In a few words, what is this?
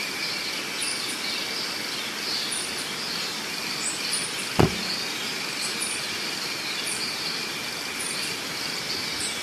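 insects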